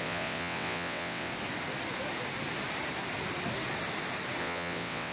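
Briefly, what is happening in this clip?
Waterfall plunging down a rock face into its pool: a loud, steady rush of falling and crashing water.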